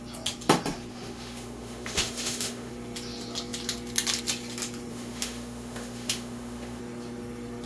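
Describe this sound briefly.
Kitchen handling noises: a few sharp knocks and clicks.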